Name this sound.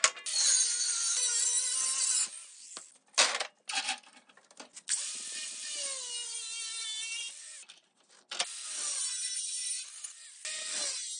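grinder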